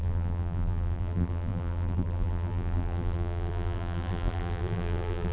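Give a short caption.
Car driving along a town street: a steady low rumble of road and engine noise, with some wind noise on the microphone.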